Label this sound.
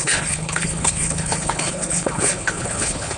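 knife chopping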